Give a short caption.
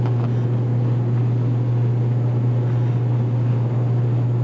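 Cabin drone of an ATR 72-500 turboprop climbing out after takeoff: its Pratt & Whitney PW127 engines and six-blade propellers give a steady hum with a strong constant low tone.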